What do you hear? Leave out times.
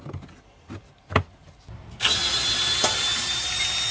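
Scattered metallic clicks and taps as a socket on an extension works the rear strut's top-mount nuts.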